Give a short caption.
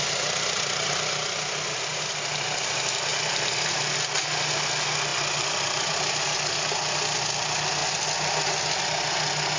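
Orec AHRC662 walk-behind flail mower running steadily under load, its engine and spinning flail rotor cutting through tall weeds and brush.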